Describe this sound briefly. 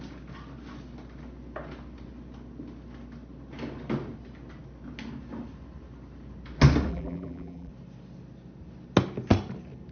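Bottles and a snack packet being set down on a glass-topped wicker table: scattered knocks and clunks.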